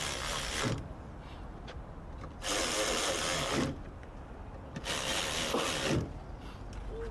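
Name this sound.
electric ratchet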